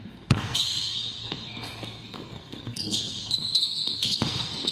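A basketball bouncing on a hardwood gym floor in sharp thuds, with sneakers squeaking on the court from about three seconds in.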